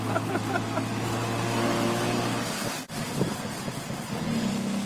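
Tuk-tuk's engine running as it drives through traffic, heard from the passenger seat. The engine note is steady at first and runs at a higher pitch in the last second after a short break.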